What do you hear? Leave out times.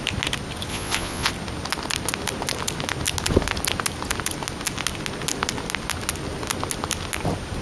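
Eastern gray squirrel nibbling a hard biscuit treat held in its paws close to the microphone: a fast, irregular run of small crunching clicks from its teeth.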